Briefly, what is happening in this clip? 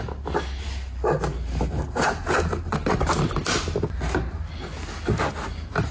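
Plastic trim pry tool working under the snap-fit plastic window-switch surround of a Fiat Grande Punto door panel: scattered clicks and scrapes of plastic on plastic as the clips are worked loose.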